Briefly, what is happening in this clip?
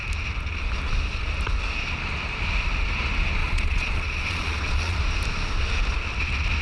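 Wind rushing over the microphone of a camera moving fast down a snowy slope, a steady low rumble, with a steady hiss of snow under the rider.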